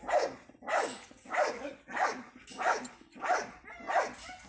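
A dog barking over and over at an even pace, about three barks every two seconds.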